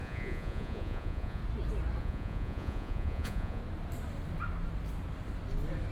in the Park, Traffic sound, sound of birds
10 April, ~16:00